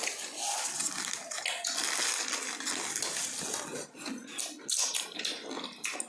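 Close-up crunching and chewing of crispy fried chicken, the breading crackling in many sharp little snaps, a few louder ones standing out, the loudest about five seconds in.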